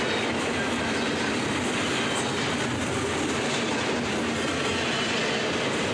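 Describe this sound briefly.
Double-stack intermodal train's well cars rolling past, a loud steady rumble of steel wheels on rail with clickety-clack over the joints. Brief high wheel squeals cut in a few times.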